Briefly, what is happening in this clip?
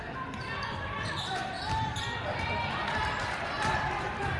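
Crowd chatter in a gymnasium with a basketball bouncing on the hardwood.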